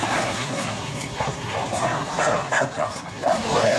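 Dogs barking in short, sharp calls over the chatter of a crowd.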